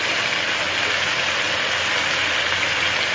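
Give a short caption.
Tomato-onion masala sizzling steadily in oil in a kadai over a medium flame.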